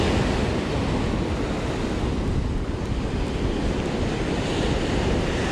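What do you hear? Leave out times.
Surf breaking and washing up a sand beach.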